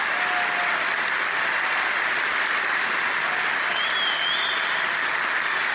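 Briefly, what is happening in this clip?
Large arena crowd applauding steadily.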